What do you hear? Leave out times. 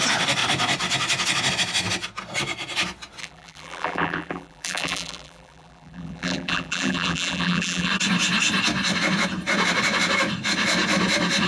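Hand file rasping a hand-carved rosewood saw handle in back-and-forth strokes, in several runs with short pauses between them.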